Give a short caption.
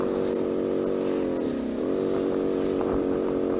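Motorcycle engine running at a steady low speed.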